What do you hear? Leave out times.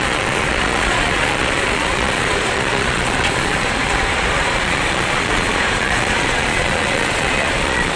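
Steady city street ambience: an even wash of traffic and crowd noise with faint voices in it.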